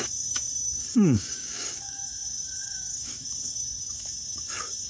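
Steady high-pitched chirring of insects. About a second in, a man lets out one short, loud 'mmm' that falls in pitch, a sound of relish as he eats.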